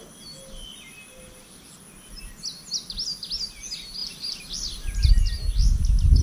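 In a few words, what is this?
birds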